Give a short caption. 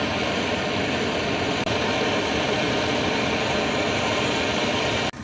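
A few sharp clicks.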